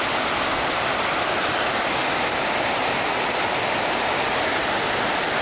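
Steady rushing of stream water flowing over gravel, an even hiss with no splashes.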